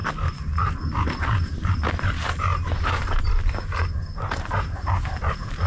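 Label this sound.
dog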